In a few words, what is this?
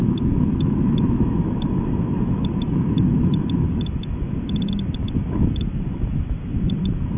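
wind noise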